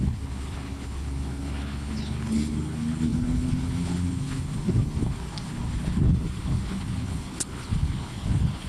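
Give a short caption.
A car engine running close by over a steady low rumble of road traffic.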